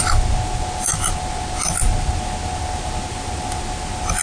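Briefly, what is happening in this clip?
Computer mouse clicking: scattered sharp clicks, some in quick clusters, over a faint steady hum.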